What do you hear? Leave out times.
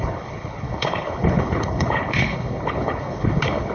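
Fireworks and firecrackers going off: a steady crackle with repeated sharp bangs.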